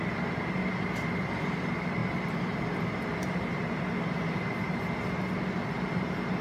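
Steady mechanical hum and whir with a low drone and a faint high whine, unchanging throughout, with a couple of faint light clicks.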